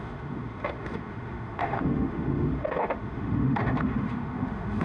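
About five sharp knocks and clicks from someone moving about and handling things in a fibreglass sailboat's cockpit, the loudest a quick double knock about three seconds in, over a low steady rumble.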